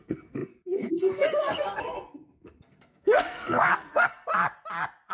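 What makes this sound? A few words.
laughter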